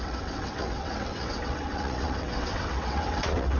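Old water-tanker truck's engine running with a steady low rumble, heard from inside the cab. One loud bang about three and a half seconds in.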